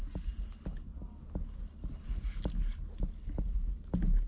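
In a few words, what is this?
knocks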